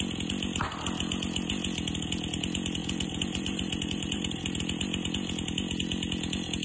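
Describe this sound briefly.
Chainsaw engine idling steadily.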